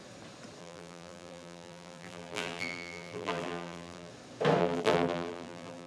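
Knocks and scraping of a dehydrator tray being handled and slid into a food dehydrator, the loudest about a second before the end, with a short high squeak or beep about halfway through.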